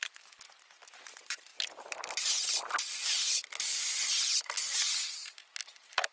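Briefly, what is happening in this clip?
Hand work on a car's front wheel: metallic clicks, clanks and scrapes as the wheel bolts are undone with a wheel wrench and the scissor jack is cranked.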